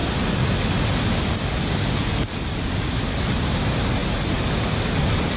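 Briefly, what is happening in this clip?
Whirinaki Falls, a river waterfall, pouring into white water below: a loud, steady rush of water.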